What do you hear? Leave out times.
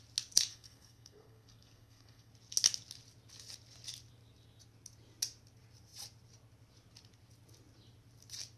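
Garlic cloves being peeled with a small knife: irregular short scrapes and crackles of the papery skin.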